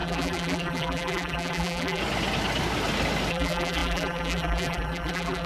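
Tanker truck's diesel engine running as the truck drives slowly through floodwater, with a short, loud hiss of its air brakes near the end.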